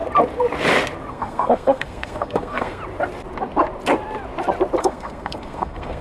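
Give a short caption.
A flock of hens and roosters clucking, in many short overlapping calls.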